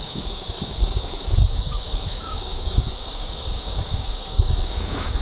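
Steady, high-pitched drone of an insect chorus, continuous and unchanging, with scattered low thumps underneath.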